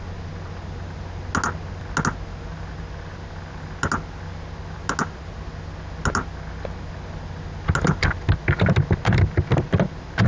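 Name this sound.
computer keyboard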